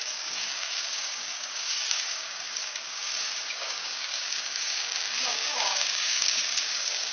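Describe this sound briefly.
A5 Kobe beef cubes and lotus root slices sizzling on a teppanyaki iron griddle: a steady frying hiss.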